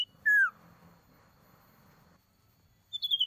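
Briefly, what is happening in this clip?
Male common iora singing its call to a female.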